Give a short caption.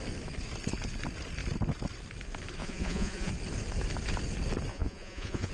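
Wind buffeting the microphone of a camera riding on a downhill mountain bike at speed, over the tyres rolling on a dirt trail. The bike rattles and knocks at frequent, irregular intervals as it runs over bumps.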